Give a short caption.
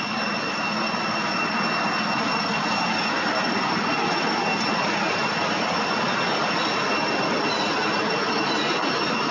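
Steady, rushing outdoor background noise with a constant high-pitched whine, slowly growing louder.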